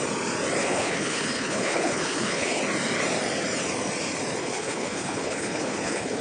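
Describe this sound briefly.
Handheld gas torch on a yellow Bernzomatic cylinder burning with a steady rushing hiss of flame, its tone wavering slightly as the flame is kept moving over a plastic panel.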